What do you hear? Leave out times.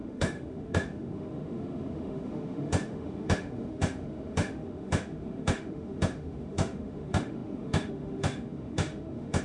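A hand hammer strikes hot steel on an anvil while forging a tomahawk head from a black-powder rifle barrel.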